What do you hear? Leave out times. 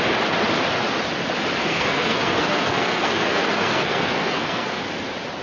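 Sea waves washing and receding.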